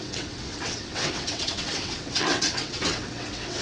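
Soft, faint breathy vocal sounds from a person over quiet room noise, with one brief breathy sound about two and a half seconds in.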